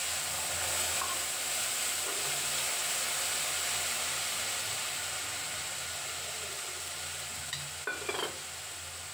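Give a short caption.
Liquid poured from a small steel bowl into a hot pan sizzles.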